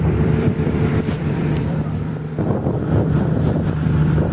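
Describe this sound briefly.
Fishing boat under way in rough sea: the engine hums steadily beneath strong wind buffeting the microphone, and waves and spray break against the hull.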